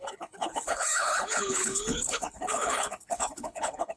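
A rooster crows once, about a second in, a long call lasting over a second, over the scattered clucking of a flock of chickens.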